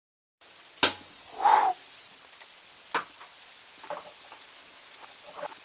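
A cork pops out of a glass wine bottle about half a second in with a single sharp pop, blown out by the carbon dioxide built up from baking soda and vinegar. It is followed at once by a short pitched call, then a few fainter ticks and chirps.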